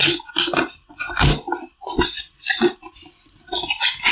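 Cardboard shipping box being opened by hand: the lid's tuck flap pulled free and the lid lifted, giving a run of irregular cardboard scrapes, taps and rustles, with a louder knock about one and a half seconds in.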